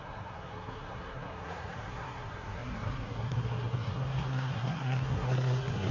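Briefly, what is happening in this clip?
A motor vehicle's engine approaching and passing.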